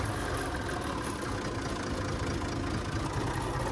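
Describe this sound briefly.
Tractor engine running steadily close by.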